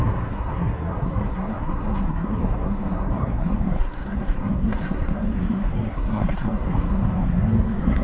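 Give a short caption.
Running noise of a regional passenger train heard from inside the carriage: a steady low rumble of wheels on rails, with a few sharp clicks.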